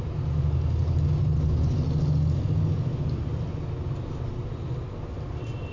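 A low rumble that swells over the first three seconds and then eases off, with a brief faint high tone near the end.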